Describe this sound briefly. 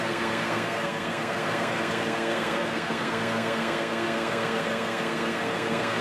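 R160A-1 subway train standing at the platform, its air-conditioning and auxiliary equipment running with a steady hum of several held tones over an even rush of noise.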